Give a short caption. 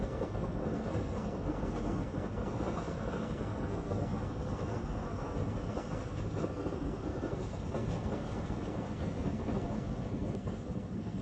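Passenger train running at speed, heard from its last coach: a steady rumble and rattle of the wheels on the rails.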